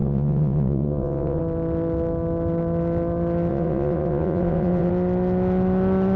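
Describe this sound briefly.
Yamaha MT-09's inline three-cylinder engine running under load through a Yoshimura R55 slip-on exhaust.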